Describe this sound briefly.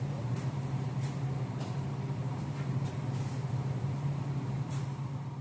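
Electric arc welder tack-welding steel.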